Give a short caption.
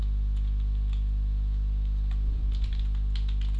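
Computer keyboard typing: irregular key clicks while an email address is entered, over a steady low electrical hum.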